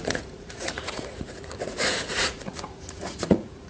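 Packaging rustling and crinkling in uneven short bursts, with a few light clicks, as a model locomotive is lifted out of its box; the loudest rustle comes about two seconds in.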